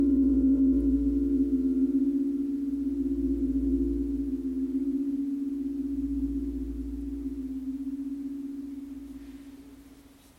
Soundscapes > Nature
The resonant sound of a large car spring after being struck by a hammer. Long, multi-timbral, resonant tail, 25 seconds.